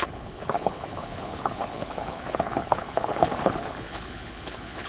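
Irregular crunching and crackling of gravel on a drive as a car rolls up and someone walks over to it.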